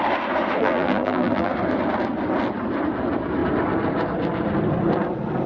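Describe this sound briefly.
F-16 Fighting Falcon's Pratt & Whitney F100 turbofan running through a flying display.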